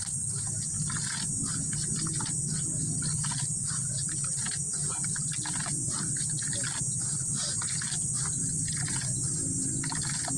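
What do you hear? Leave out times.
Hands kneading flour and water into dough in a metal bowl: a run of soft, irregular wet squishing and patting strokes.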